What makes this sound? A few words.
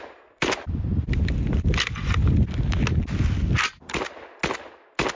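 rifle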